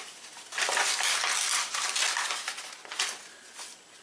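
A mailed envelope being opened by hand: crinkling and tearing in a quick run of short bursts, then a few fainter rustles near the end.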